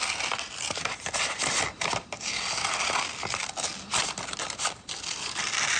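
Scissors cutting through two layers of white paper at once, with a series of sharp snips and the paper rustling and crinkling as it is turned between cuts.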